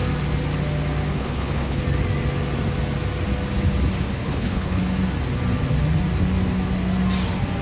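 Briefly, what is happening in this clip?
Heavy diesel construction machinery running steadily.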